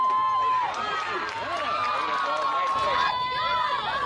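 Many voices of players and spectators at a softball game shouting and cheering over one another, with long drawn-out yells, one early and a longer one in the middle.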